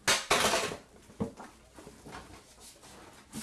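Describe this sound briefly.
Cardboard trading-card boxes being handled on a table.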